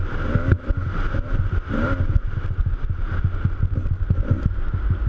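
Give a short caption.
Enduro motorcycle engine running and revving hard under load, its note rising and falling with the throttle.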